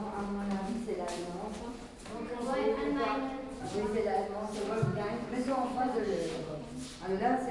Brussels, Rue Haute, Art & Marges Museum